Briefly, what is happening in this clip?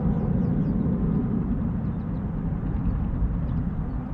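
Jet aircraft engine rumble, low in pitch, slowly fading away, with faint small bird chirps above it.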